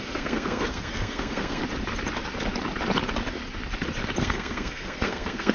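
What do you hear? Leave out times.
Kona Process X mountain bike descending rocky singletrack at speed: tyres on dirt and rock with a constant clatter of knocks and rattles from the bike.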